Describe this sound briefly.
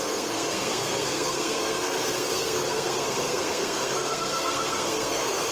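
Steady, loud rushing noise, even throughout.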